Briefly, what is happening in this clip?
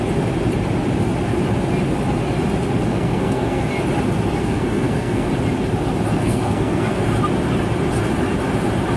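Steady airliner cabin noise: a low, even rush of air from the cabin ventilation, with passengers' voices in the background and a few light clicks and knocks.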